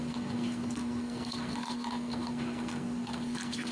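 A few faint plastic clicks and scrapes as the small propellers of a mini quadcopter are pried off their motor shafts with a small metal tool, coming around the middle and again near the end. A steady low hum runs underneath.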